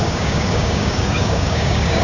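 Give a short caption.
Wild birds calling at a wetland.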